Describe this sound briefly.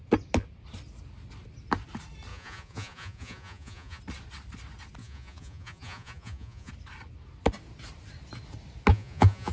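Hands rolling and shaping balls of bread dough on a floured wooden board: soft rubbing and pressing of the dough, with scattered sharp taps on the board.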